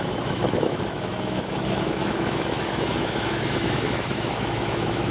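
Motorcycle riding on the road, heard from a bike-mounted camera: steady wind rush over the microphone with a low engine drone underneath.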